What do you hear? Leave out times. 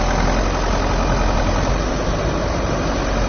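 Manitou TLB-740S backhoe loader's four-cylinder turbocharged Kirloskar diesel engine idling.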